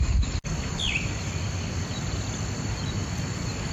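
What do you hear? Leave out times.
Steady high-pitched drone of an insect chorus, with a few short descending bird chirps.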